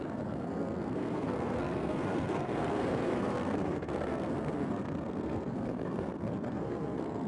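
Steady rush of wind and propeller noise on the onboard camera of a Parrot Disco fixed-wing drone in flight, swelling slightly about two and a half seconds in as the airspeed climbs.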